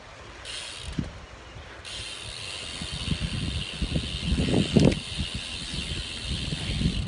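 Handling noise from a phone held in the hand: irregular knocks and rubbing as it is gripped and shifted, growing louder about halfway through.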